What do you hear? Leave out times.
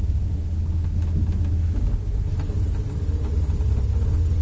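Vintage Unilift elevator running: a steady low rumble with a hum from the drive, and a few light clicks.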